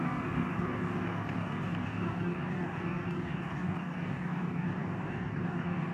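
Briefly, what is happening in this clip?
Case 580 Super backhoe loader's diesel engine running steadily as the machine drives off carrying a coaster car, slowly fading as it moves away.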